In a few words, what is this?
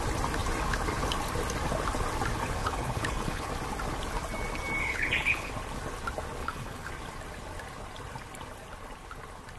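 water ambience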